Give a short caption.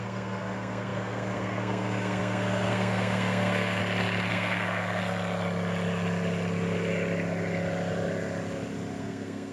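Speedboat's 460 Ford big-block V8 running at high speed as the boat passes, with the hiss of its spray.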